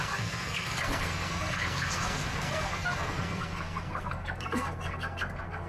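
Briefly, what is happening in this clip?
A large flock of broiler chickens clucking and chirping over a steady low hum.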